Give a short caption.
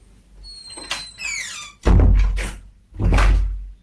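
A run of loud, heavy thuds and knocks.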